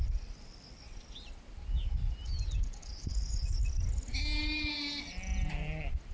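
A sheep bleats once, about four seconds in: a single baa of about a second and a half that drops lower toward its end.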